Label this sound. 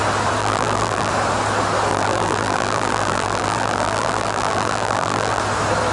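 golf club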